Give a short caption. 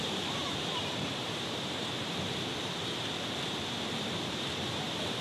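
Steady rushing noise, with a constant high hiss over it and faint voices of people standing around.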